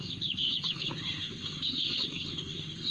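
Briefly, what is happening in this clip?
Young village chickens (ayam kampung) peeping: a dense, continuous run of short high chirps, over a steady low hum.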